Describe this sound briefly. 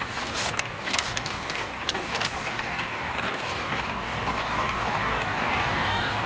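Rain falling on and around a parked truck, heard from inside the cab as an even hiss.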